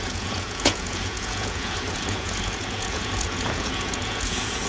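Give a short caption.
Wind rushing over a GoPro camera's microphone along with tyre and road noise from a racing bicycle riding at speed in a tight pack.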